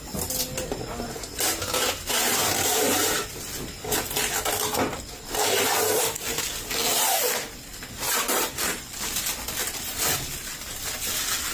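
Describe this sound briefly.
Protective plastic film being peeled off and crumpled, crinkling and rustling in irregular bursts. The clear plastic door bins and shelves of a new refrigerator knock and rub as they are handled.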